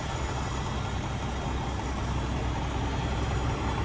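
Detroit Diesel Series 60 engine of a Freightliner Columbia truck idling with a steady low rumble.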